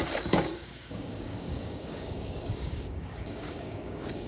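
A few knocks and clatter of plastic toys in a sink in the first second. Then a steady low outdoor rumble of wind on the phone microphone.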